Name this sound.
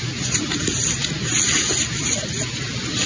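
fabric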